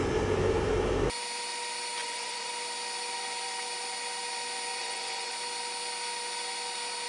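A loud, rough rumbling noise cuts off abruptly after about a second and a half. A quieter, steady machine hum with a constant whine follows.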